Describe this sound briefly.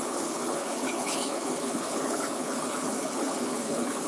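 Laser cutter running as it cuts plywood: a steady machine drone from its fans and air pump.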